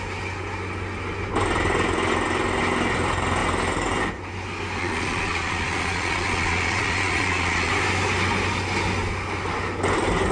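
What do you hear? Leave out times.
Borewell drilling rig at work: its engine and air compressor running with the rapid pounding of the down-the-hole air hammer.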